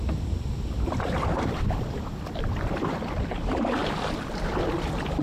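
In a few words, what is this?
water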